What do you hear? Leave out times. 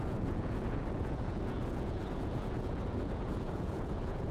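A bass boat's 150-horsepower outboard running at top speed, about 34 mph, under heavy wind noise on the microphone.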